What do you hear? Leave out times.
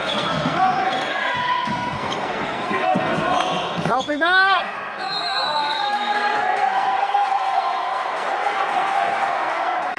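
Gym game sounds: a basketball bouncing on the hardwood court among the continual shouts and chatter of players and spectators in a large echoing hall.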